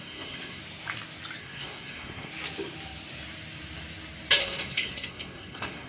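A garlic-flavoured kerupuk puli rice cracker sizzling in hot oil in a wok as a spatula presses and turns it while it puffs up. One brief louder sound comes about two-thirds of the way through.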